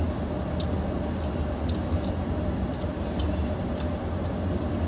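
A steady low rumble of background noise, with faint scattered clicks and smacks of hand-eating: fingers mixing rice on a steel plate, and chewing.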